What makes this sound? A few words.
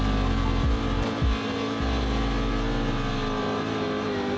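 car engine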